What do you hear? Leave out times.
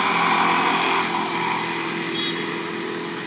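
A motor vehicle's engine passing by, probably a motorcycle.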